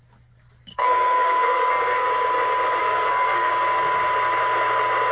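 Radio receiver's squelch opening about half a second in, its speaker then giving a steady 1 kHz test tone over hiss: a weak test signal right at the receiver's threshold.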